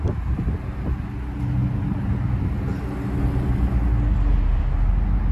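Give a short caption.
Dodge Charger Scat Pack's 392 (6.4-litre HEMI V8) engine running at low revs as the car creeps slowly forward, a steady deep rumble.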